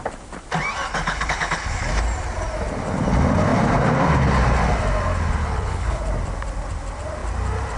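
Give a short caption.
Short-wheelbase Mitsubishi Pajero 2 revving hard with its wheels spinning in deep snow, stuck and trying to dig itself free. The engine pitch rises and falls, and it eases off a few times between bursts of revs.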